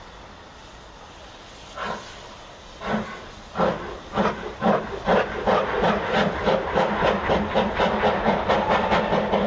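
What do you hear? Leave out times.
BR Standard Class 9F 2-10-0 steam locomotive starting away from a stand.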